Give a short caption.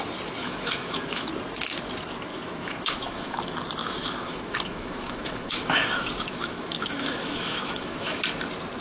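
Close-miked eating sounds: chewing and biting into marinated rabbit meat, with wet mouth clicks and smacks coming in clusters.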